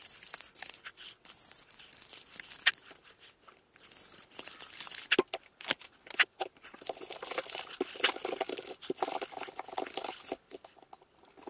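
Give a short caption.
Rag scrubbing and rubbing over the metal body of an EGR valve being cleaned: irregular scratchy rustling with many small clicks and knocks.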